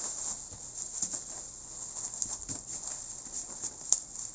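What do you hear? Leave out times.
Black plastic bag and bubble wrap crinkling and rustling as the parcel is torn and cut open with scissors, with scattered sharp crackles.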